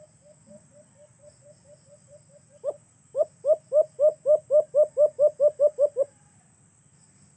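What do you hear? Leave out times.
Caged alimokon dove cooing.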